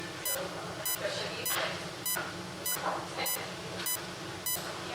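Bedside patient monitor giving its heartbeat tone: short, quiet pitched beeps, about one every 0.6 seconds (near 100 a minute), each marking a heartbeat.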